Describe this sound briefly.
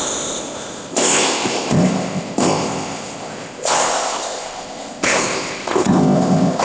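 Badminton rally.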